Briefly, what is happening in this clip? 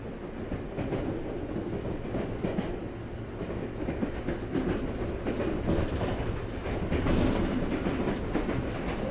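JR 415 series electric multiple unit running, its wheels clicking over rail joints.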